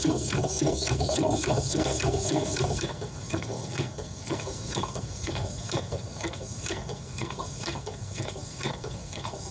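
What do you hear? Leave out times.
Scale model of James Watt's 1788 whim beam engine running, its moving linkages and valve gear giving a steady, rapid clicking rhythm.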